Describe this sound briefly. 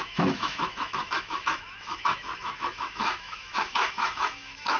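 Coconut being scraped by hand over a steel plate.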